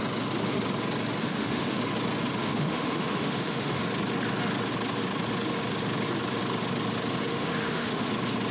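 Steady hum of road vehicle engines idling while held at the closed crossing, with no distinct events.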